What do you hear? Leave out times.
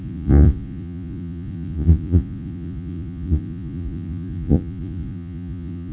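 Irregular soft knocks and taps as hands and a pen are set down and moved on a spiral notebook on a desk.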